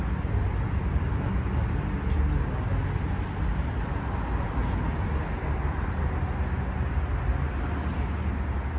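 Steady traffic noise from a busy multi-lane highway, cars passing in a continuous low rumble.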